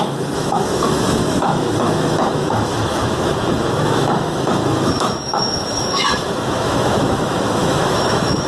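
Meat cleaver chopping mutton on a wooden butcher's block: sharp, irregular chops, a dozen or so, thinning out toward the end.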